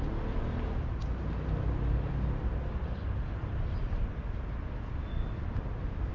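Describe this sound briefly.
City road traffic: a steady rumble of passing cars and buses.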